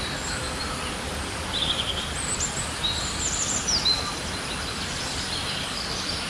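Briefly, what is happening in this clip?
Outdoor ambience: a steady low rumble under many short, high bird chirps and calls scattered throughout.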